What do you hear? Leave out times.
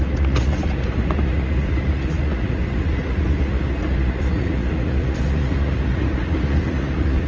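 Steady low rumble of highway traffic.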